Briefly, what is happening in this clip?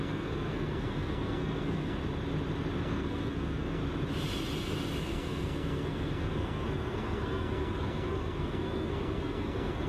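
John Deere self-propelled forage harvester chopping standing maize. The big diesel engine runs under load with a steady whine from the chopping drum over the rush of the crop going through.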